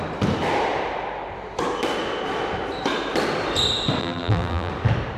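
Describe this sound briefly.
Squash ball and racket knocks, a dozen or so irregular sharp hits, with a few short high sneaker squeaks on the wooden court floor.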